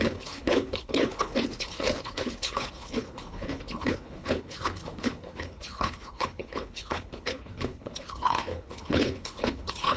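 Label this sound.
ice chewing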